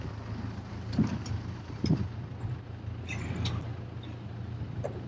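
Tractor engine running steadily with a low drone.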